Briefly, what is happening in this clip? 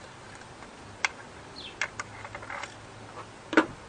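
Scattered light clicks and taps of plastic and metal parts being handled and unclipped under the intercooler of an Acura RDX.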